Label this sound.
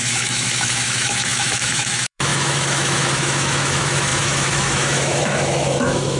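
frying pan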